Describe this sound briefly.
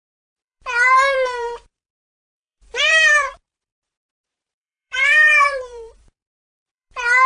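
A cat meowing over and over.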